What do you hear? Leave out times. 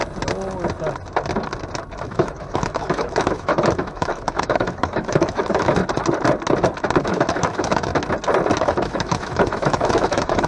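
Heavy rain drumming on a car's roof and windscreen, heard from inside the car.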